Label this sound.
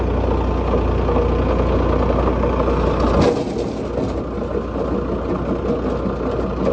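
tractor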